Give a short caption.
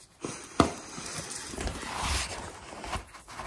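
Puppies scuffling and mouthing at trouser legs and a hand: scattered small clicks and rustling.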